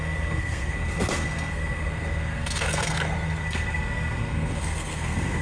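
Rear loader garbage truck idling with a steady low hum and a constant high tone, while bags of trash are tossed into the hopper: a sharp knock about a second in and rustling of plastic bags around the middle and near the end.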